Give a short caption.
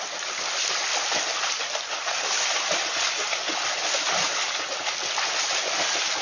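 Children flutter-kicking across a swimming pool on kickboards, their feet splashing the water continuously.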